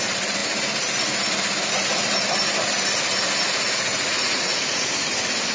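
Stone crusher plant running: a steady, loud din of the crushing machinery and its conveyor belts carrying crushed gravel.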